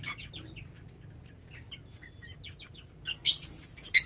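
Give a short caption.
Small pet parrots chirping.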